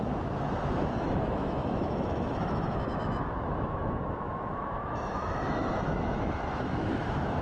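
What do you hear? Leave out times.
Loud, steady wind rushing over an action camera's microphone in paraglider flight, with a faint whistling tone that drifts slowly up and down in pitch.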